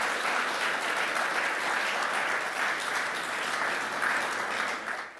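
Audience applauding steadily. It cuts off suddenly near the end.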